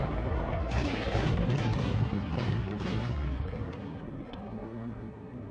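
Battle sounds of artillery explosions and gunfire: a dense, loud run with several sharp blasts between about a half and three seconds in. It fades over the last two seconds as a steady hum comes in.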